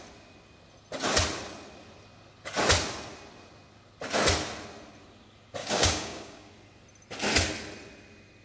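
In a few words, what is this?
pile driver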